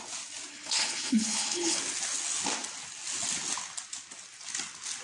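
Foil wrapper of a chocolate surprise ball crinkling and tearing as it is unwrapped by hand, with three sharp snaps spread through it.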